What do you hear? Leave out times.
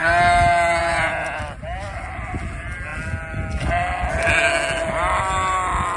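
A flock of sheep bleating, many calls overlapping one after another.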